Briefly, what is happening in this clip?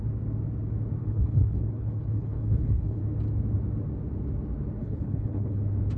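Porsche 991.2 911 GT3 RS Weissach's 4.0-litre naturally aspirated flat-six, heard from inside the cabin.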